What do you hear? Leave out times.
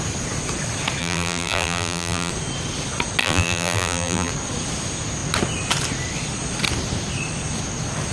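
Scattered sharp knocks of a machete blade striking wooden sticks, about ten in all.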